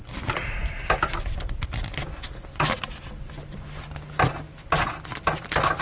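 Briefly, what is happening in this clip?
Hands pushing and working a ribbed rubber air intake duct onto its fitting: scattered rubbing, creaks and small clicks and knocks.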